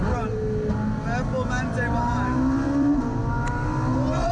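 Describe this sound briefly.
Ferrari 458 Spider's V8 engine heard from inside the cabin while driving, a steady running note that rises in pitch in places as the car picks up speed. Voices talk over it.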